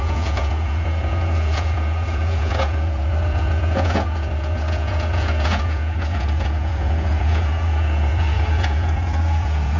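Kubota excavator's diesel engine running steadily under load, with woody brush cracking and snapping at irregular intervals of about a second as it is cut and broken.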